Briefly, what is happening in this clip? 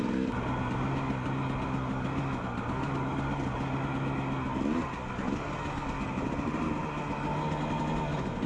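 Dirt bike engine running under way, its pitch holding steady for stretches and stepping up and down with throttle and gear changes, with a few brief drops in revs.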